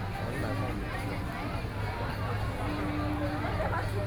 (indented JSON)
{
  "title": "Gongyuan Rd., Luodong Township - Night Market",
  "date": "2014-07-27 19:45:00",
  "description": "walking in the Street, walking in the Night Market, Traffic Sound, Various shops voices, Tourist",
  "latitude": "24.68",
  "longitude": "121.77",
  "altitude": "13",
  "timezone": "Asia/Taipei"
}